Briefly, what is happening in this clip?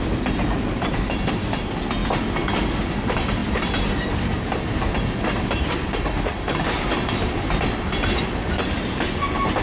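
CSX freight train's cars rolling past at a grade crossing: a steady low rumble of wheels on rail, with frequent sharp clicks and clacks as the wheels cross the rail joints.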